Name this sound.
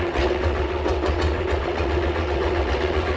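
motorcycle engine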